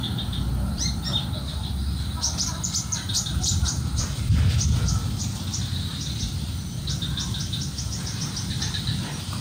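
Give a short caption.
Birds chirping and insects trilling in rapid pulses.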